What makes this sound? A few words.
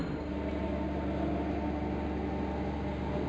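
steam engine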